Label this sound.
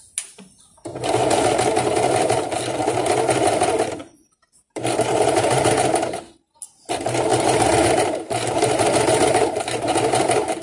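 sewing machine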